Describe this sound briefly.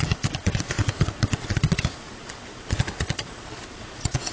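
Typing on a computer keyboard.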